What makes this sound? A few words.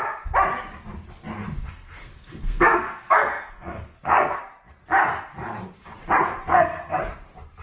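dog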